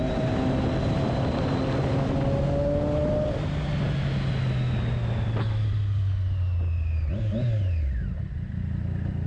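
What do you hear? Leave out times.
Triumph Daytona 675's three-cylinder engine through an Arrow exhaust, ridden on the road.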